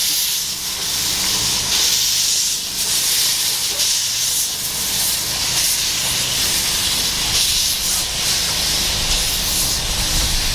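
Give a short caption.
Narrow-gauge Orenstein & Koppel steam locomotive standing with steam hissing steadily, broken by many short sharp puffs.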